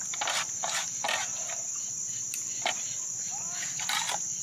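A steady, high-pitched chorus of crickets, with scattered sharp clicks and taps over it.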